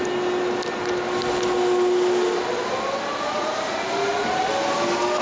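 Hiroden 3900-series articulated tram pulling away from the platform. A steady hum in the first couple of seconds gives way to a whine in several tones that rise in pitch as it gathers speed.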